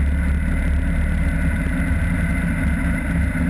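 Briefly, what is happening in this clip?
Cruiser motorcycle riding at steady road speed, its engine running under heavy wind rush on a microphone mounted low by the front wheel.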